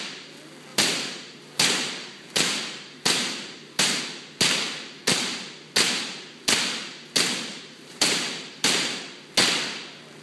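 Megavolt sparks from a two-story Van de Graaff generator striking a metal Faraday cage. It gives loud, sharp cracks at an even rate of about one every three-quarters of a second, each fading off in the echo of a large hall.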